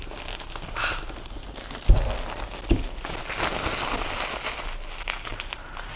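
Clear plastic shrink-wrap film being torn off a cardboard box and crumpled in the hand, a crackling crinkle, with two soft thumps about one and a half and two and a half seconds in.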